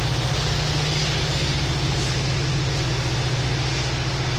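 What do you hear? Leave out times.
Rear of a double-stack intermodal train rolling past.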